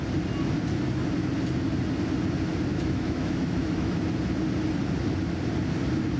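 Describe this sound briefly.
Steady cabin noise inside a Boeing 787-10 airliner on the ground before takeoff: the jet engines at idle and the cabin air system make a low, even hum and rumble.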